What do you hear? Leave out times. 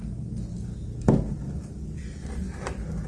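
Small hard plastic parts of a handheld spray fan being handled and fitted together.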